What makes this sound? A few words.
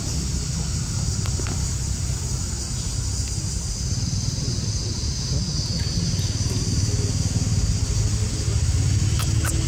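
insects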